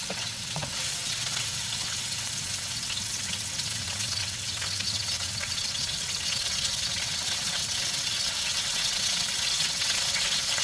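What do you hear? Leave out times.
Diced pork sizzling in hot oil in a stainless wok with golden-browned garlic and onion.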